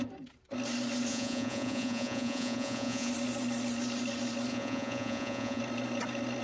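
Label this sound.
wood lathe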